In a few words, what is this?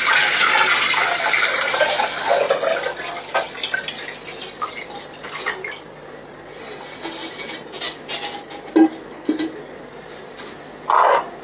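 water pouring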